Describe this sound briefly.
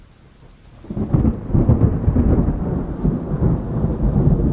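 Thunderstorm: a faint hiss of rain.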